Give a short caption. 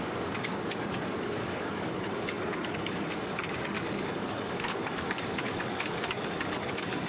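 Wood log cutting machine running with a loud, steady din, with many sharp cracks and clicks of branches being cut.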